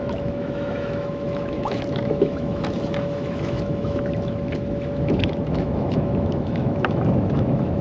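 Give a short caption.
Wind-blown chop slapping and lapping against a fishing kayak's hull, with scattered small knocks and clicks of gear being handled, over a faint steady hum.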